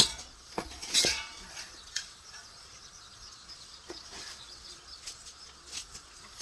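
Metal clinks and knocks as a stripped-down Shindaiwa EG16 generator engine's block and crankshaft are handled and shifted on the ground: a few sharp knocks early on, with the loudest clank near the end.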